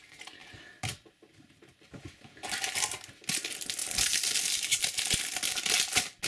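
A Topps Slam Attax booster pack's shiny foil wrapper being torn open and crinkled. The tearing and crinkling start about two and a half seconds in, after a quieter stretch with one light tap.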